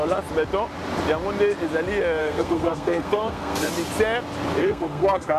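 A man talking without pause over a steady low hum.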